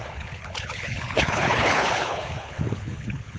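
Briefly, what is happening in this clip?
Wind buffeting the microphone in an uneven rumble, with a few small knocks from a fishing rod handled close by.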